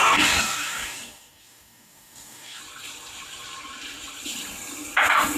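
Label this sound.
water tap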